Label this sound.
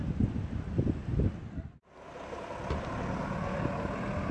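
truck engine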